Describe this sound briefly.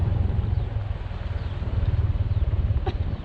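Small motorcycle engine running at a low, steady speed with an even pulsing exhaust note, heard from on the bike.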